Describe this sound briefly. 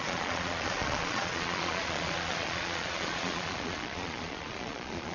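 O-gauge model train with MTH passenger cars running past on three-rail track.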